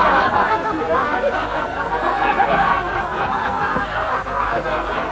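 Theatre audience laughing, snickering and murmuring.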